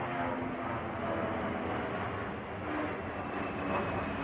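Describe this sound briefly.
Airbus A340-211's four CFM56 turbofan engines at climb power as the jet passes overhead just after takeoff: a steady jet roar with several held tones running through it.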